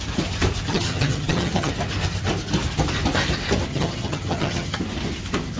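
Soft, irregular footsteps on a carpeted hallway with some rustling, over a steady low hum.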